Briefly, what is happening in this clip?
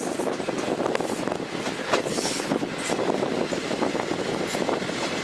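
Passenger train running on the rails, heard from an open carriage window: a steady rush of wheel and air noise with frequent sharp clicks from the track, and a faint high squeal at times.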